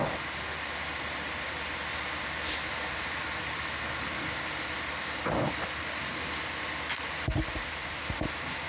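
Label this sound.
background noise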